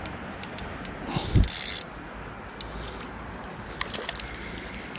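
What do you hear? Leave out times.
Spinning fishing reel being cranked in several short spells, its gears clicking as the line is wound in.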